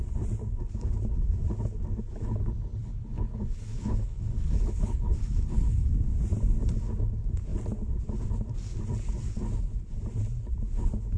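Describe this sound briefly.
Wind buffeting the camera microphone with a steady low rumble. Over it, the rhythmic swish of legs and boots pushing through tall dry grass as a hunter walks at an even pace.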